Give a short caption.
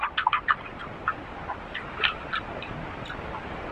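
Close-miked wet chewing and lip smacks of a mouthful of rice and curry.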